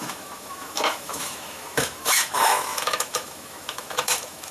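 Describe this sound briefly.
A 3x3 Rubik's Cube being turned very fast by hand: its plastic layers click and clack in rapid flurries, with short pauses between runs of turns.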